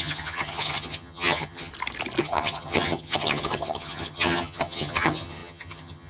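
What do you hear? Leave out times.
Hands squishing and kneading wet, glossy red slime packed with foam beads.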